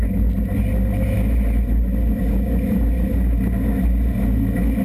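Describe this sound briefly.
Off-road vehicle driving steadily over sand, its engine running at an even pitch with a constant low rumble.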